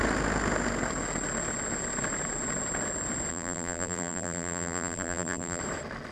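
Electric motor and propeller of a FlyZone Cessna 182 RC model running at low throttle while the model rolls over asphalt, a steady noisy whir with a thin high whine that cuts off about five and a half seconds in. The sound then fades as the propeller winds down near the end.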